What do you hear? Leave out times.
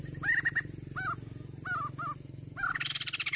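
White-crested laughingthrush calling: a run of short sharp chirps, broken by two long fast-pulsed calls held at one pitch.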